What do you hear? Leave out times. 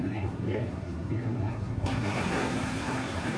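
Electric mixer grinder with a steel jar blending sautéed mushrooms and cream into a puree.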